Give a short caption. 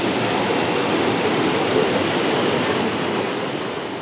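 Creek rapids and a small waterfall.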